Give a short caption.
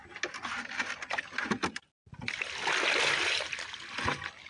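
Muddy water poured from a plastic bucket through a mesh sack, splashing and trickling onto wet mud.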